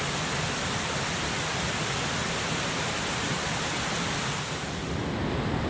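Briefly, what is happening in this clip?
Steady rushing of a waterfall and cascading mountain stream, its tone shifting several times where the shots change.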